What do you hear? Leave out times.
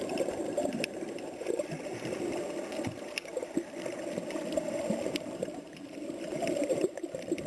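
Muffled underwater water noise, a continuous sloshing gurgle over the camera as it moves through the sea.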